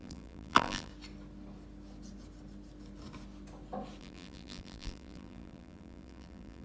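Santoku knife cutting orange wedges on a wooden cutting board: soft scraping and slicing sounds with a few light clicks, and one sharp knock about a second in that is the loudest sound.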